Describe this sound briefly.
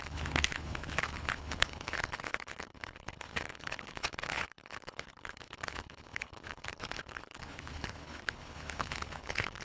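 NeoCube neodymium magnet spheres clicking and snapping against each other as they are pulled apart and rearranged by hand.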